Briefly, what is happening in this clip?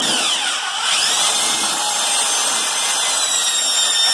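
Electric drill with a paddle mixer stirring a stiff batch of Quikrete concrete mix in a bucket.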